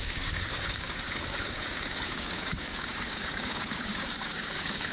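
A small cascade rushing steadily over rocks, pouring and splashing into a metal cooking pot held under the flow to fill it with water.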